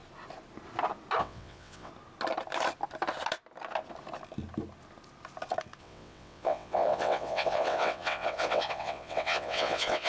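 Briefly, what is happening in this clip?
Plastic toy-blaster and stock parts handled and fitted together by hand: scattered clicks, knocks and scraping rubs in short groups.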